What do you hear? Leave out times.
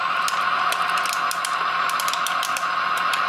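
RC hydraulic excavator (a 956 model) running, its hydraulic pump giving a steady, many-toned whine as the arm and grapple swing.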